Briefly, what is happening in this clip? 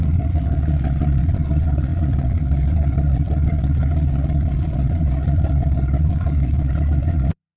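Port Hino 175 hp marine diesel running steadily, heard at its wet exhaust outlet on the hull: a low, even exhaust pulse with cooling water discharging.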